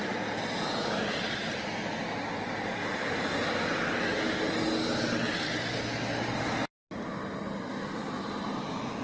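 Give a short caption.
Highway traffic: buses and other motor vehicles going by one after another, engine and tyre noise rising and falling in pitch as each passes.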